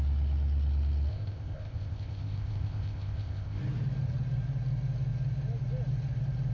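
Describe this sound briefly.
Off-road Jeep engine running under load, its pitch rising and falling in spells as it is revved and eased off.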